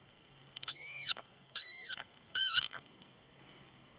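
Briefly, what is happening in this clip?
Frog screaming in distress while a garter snake swallows it.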